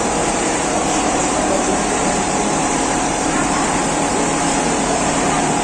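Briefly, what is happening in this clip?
Richpeace single-needle quilting machine running and stitching a comforter, a steady mechanical whir with a few held tones from its motors and needle head.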